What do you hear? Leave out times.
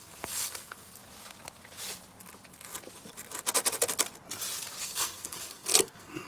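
A hand scraping and picking at a wooden beam joint, giving irregular clicks, scratches and crackles.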